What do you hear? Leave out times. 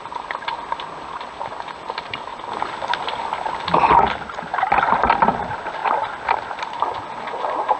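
Underwater ambience: a steady crackle of many fine clicks.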